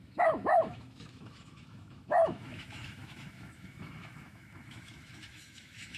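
A dog barking: two quick barks, then a single bark about two seconds later.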